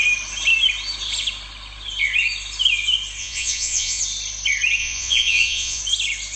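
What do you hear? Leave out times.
A chorus of songbirds singing, with many short overlapping chirps and trills throughout, over a steady high hiss.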